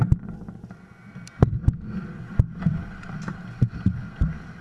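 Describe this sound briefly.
Mountain bike ride heard from a camera mounted on the bike: irregular knocks and rattles of the bike over rough ground.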